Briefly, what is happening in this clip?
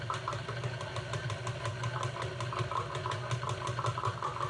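Tilt-head stand mixer running steadily under load as it beats a stiffening batter.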